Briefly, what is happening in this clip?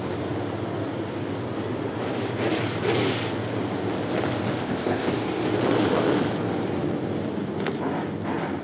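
A pack of dirt-track street stock race cars running past with their engines at speed.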